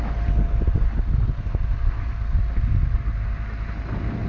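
Wind buffeting the microphone of a camera aboard a small sailing dinghy under way, a steady low rumble, with water washing along the hull.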